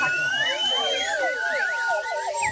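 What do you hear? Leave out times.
Several toy slide whistles shaped like dachshunds blown all at once, their pitches gliding up and down and crossing each other in a dense tangle of swoops.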